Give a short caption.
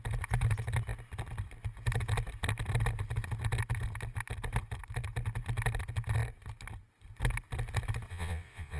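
Wind buffeting a helmet-mounted camera's microphone during a fast downhill mountain-bike descent on a dirt trail, a loud deep rumble with many short knocks and rattles as the bike runs over bumps.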